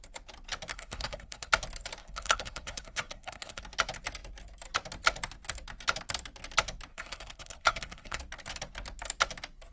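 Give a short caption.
Continuous typing on a Leading Edge 8815K keyboard with Keytek inductive key switches and PBT keycaps.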